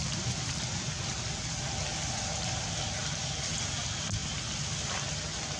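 Steady rain falling on leaves and ground, an even hiss with a low rumble underneath, and one sharp tap about four seconds in.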